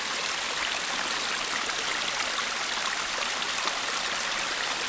Sound effects > Natural elements and explosions
Forest creek
A small creek of flowing water in the middle of a forest
flowing, river, stream